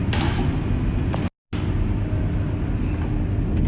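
Handling of a plastic soap dispenser on its metal stand bracket: two light clicks in the first second and a half over faint room noise, then the sound drops out completely for a moment.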